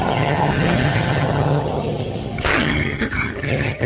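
Dogs growling and snarling, with a sudden louder, sharper burst about two and a half seconds in.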